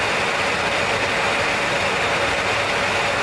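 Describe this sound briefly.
B-52 bomber cockpit in flight: a steady rushing drone of engines and airflow.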